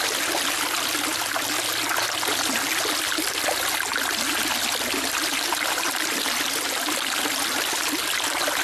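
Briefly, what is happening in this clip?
Shallow stream water running fast over rocks, a steady rushing and splashing babble.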